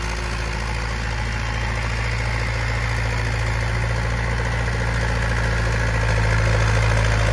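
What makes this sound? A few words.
tractor engine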